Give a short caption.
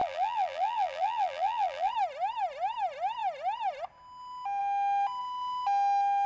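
Fire engine siren from a GES 110 signal generator through its two YD 100B loudspeakers.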